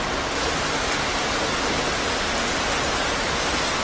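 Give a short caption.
Steady rain falling, an even hiss.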